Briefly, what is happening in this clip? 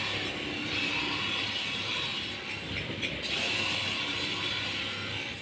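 Steel sword blade being ground against a spinning abrasive grinding wheel to sharpen its edge: a steady grinding hiss that drops briefly a couple of times as the blade comes off the wheel.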